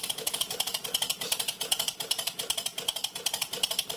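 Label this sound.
model steam locomotive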